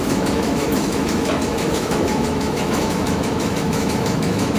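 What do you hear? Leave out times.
Electric rack-railway car of the Vitznau–Rigi cogwheel line running on the mountain track: a steady rumble from inside the wooden car, with a steady whine in two pitches from its drive.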